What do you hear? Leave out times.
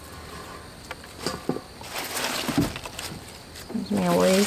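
Rustling of turnip greens and small clicks of a knife as turnips are trimmed by hand.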